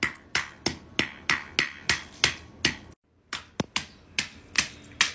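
A hammer striking a block of ice again and again, about three blows a second, with a brief break a little past the middle.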